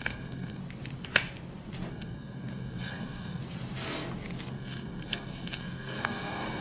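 Scattered light clicks and rustles from hands handling a card against a painted car fender, with one sharp click about a second in. A steady low hum runs underneath.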